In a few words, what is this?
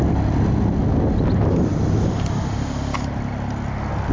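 diesel locomotive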